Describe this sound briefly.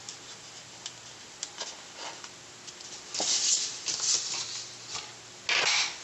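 A paper sticker sheet being handled and shifted.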